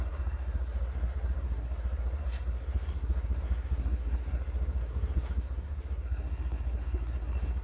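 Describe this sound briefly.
MBTA commuter trains passing through a station.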